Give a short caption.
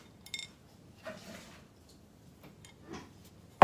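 Ceramic bonsai pot being handled.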